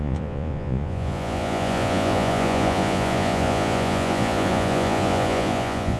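Water rushing steadily through a mill sluice channel, starting suddenly about a second in. Before it, low wind rumble on the microphone.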